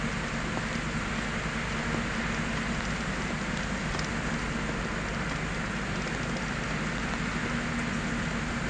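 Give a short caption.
Engine and road noise inside a vehicle driving on a snowy, slushy highway: a steady low drone under an even hiss from the tyres on the wet road.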